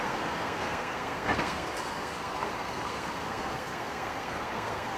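Steady rush of airliner cabin noise inside an Airbus A380-800 in flight, engine and airflow noise heard at a window seat. There is a brief knock about one and a half seconds in.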